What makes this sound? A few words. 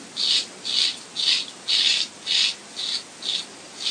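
safety razor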